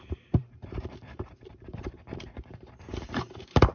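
A screw-in eye hook slowly pulling a pushed-in dust cap back out on a Sansui woofer: scattered crinkly scrapes and small clicks from the cap and hook. There is a sharp click about half a second in and two sharp knocks just before the end.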